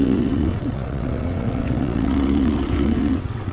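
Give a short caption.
Enduro dirt bike engine under load, revving up and down in repeated surges as the throttle is opened and closed, with short dips in between.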